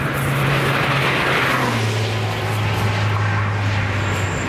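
A car passing at speed on a race track: tyre and engine noise swell to a peak about a second in, then the engine note drops in pitch about two seconds in as it goes by.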